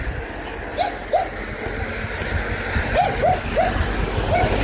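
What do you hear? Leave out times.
Dogs barking, many short barks scattered irregularly throughout, set off by a dog being walked past.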